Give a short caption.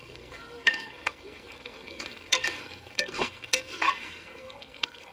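Steel ladle stirring and scraping potato and eggplant pieces frying in an aluminium pot, with a steady sizzle and repeated clinks against the pot.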